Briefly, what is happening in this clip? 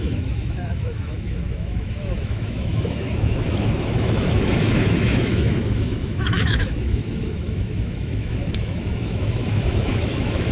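Small waves washing onto a sandy beach.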